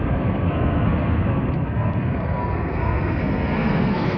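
Boeing 787 Dreamliner's twin GEnx jet engines at climb thrust as the airliner passes overhead just after takeoff: a loud, steady roar with a thin high whine running through it, growing brighter as the jet comes closer.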